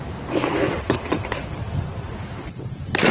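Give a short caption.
A few faint clicks of the compression tester's fitting being handled at the chainsaw's spark plug hole.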